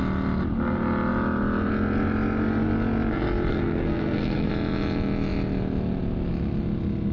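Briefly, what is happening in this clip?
Sport motorcycle engine running hard, its pitch repeatedly climbing and dropping as it revs out and changes speed, with wind noise on the microphone.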